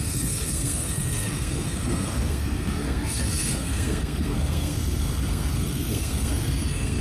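Freight train of tank cars and autorack cars rolling past close by, a steady rumble of steel wheels on the rails.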